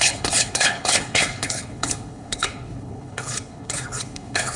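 Metal tongs clinking and scraping against a stainless steel mixing bowl as slaw is lifted out of it: a quick run of clinks for about two seconds, then scattered ones.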